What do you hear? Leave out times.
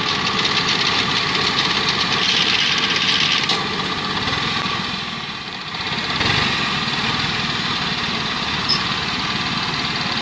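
Engine of a small tracked farm carrier running steadily.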